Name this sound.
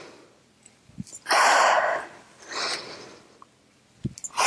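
breathing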